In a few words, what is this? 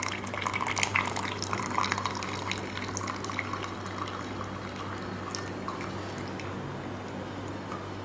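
liquid pouring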